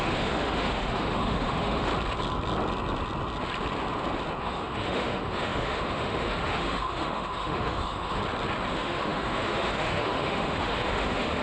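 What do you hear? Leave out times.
Wind rushing over the microphone of a bike-mounted camera, mixed with the hum of a road bike's tyres on asphalt. It holds steady.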